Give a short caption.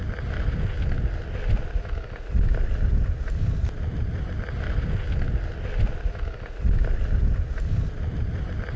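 Wind buffeting the microphone of a camera moving fast outdoors: a loud, low rumble that swells and dips in gusts, with a faint hiss above it.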